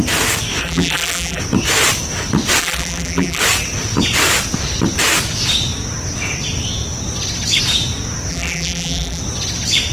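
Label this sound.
hand fan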